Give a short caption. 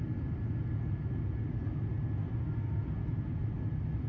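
Boeing 787-8 Dreamliner climbing after takeoff, heard inside the cabin.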